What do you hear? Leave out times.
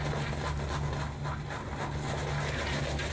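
Boar-bristle shaving brush rubbing a thin soap lather onto a bearded face: soft, irregular scratchy swishing strokes.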